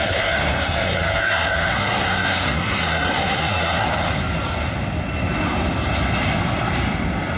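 Jet engines of a Boeing 757-24A(PF) freighter at takeoff thrust as it rotates and climbs away: a loud, steady rumble with whining tones over it. The whine weakens and the sound eases slightly over the second half.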